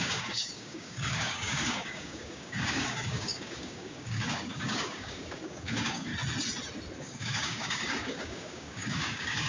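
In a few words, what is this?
freight train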